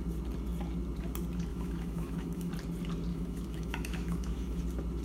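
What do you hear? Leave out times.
A husky licking and smacking peanut butter off a metal spoon: faint, irregular wet mouth clicks and chewing sounds over a steady low hum.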